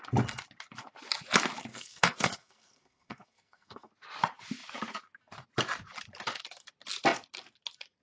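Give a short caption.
Sealed baseball-card box (2013 Topps Tier One) being torn open.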